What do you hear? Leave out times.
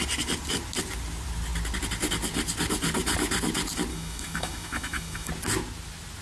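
Soft Faber-Castell graphite pencil scratching over cotton watercolour paper in quick, heavy hatching strokes.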